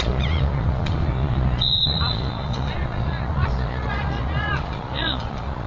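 A referee's whistle blown once, briefly, about two seconds in, among high-pitched shouts from players and spectators over a steady low rumble.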